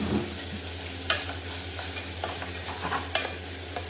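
Green beans and carrots sizzling in hot oil in a large metal pot, stirred with a wooden spatula that gives a few sharp scrapes and knocks against the pot, about a second in and again past three seconds.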